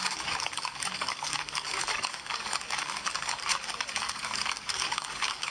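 Many horses' hooves clip-clopping in a dense, irregular patter as mounted riders pass in a parade, with people's voices mixed in.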